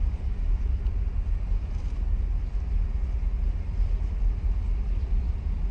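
A boat's engine running with a steady low rumble, heard on board.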